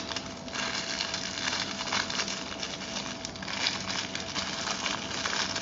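Small clear plastic bag crinkling as fingers handle it: a dense run of small crackles that starts about a second in and lasts several seconds.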